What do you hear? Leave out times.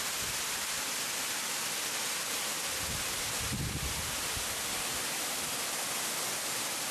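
Yamabiko Falls, a 28 m waterfall, pouring down a rock face: a loud, steady hissing rush of falling water. A few brief low thumps come and go.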